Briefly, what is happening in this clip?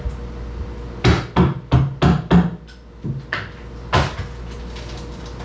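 A series of sharp knocks.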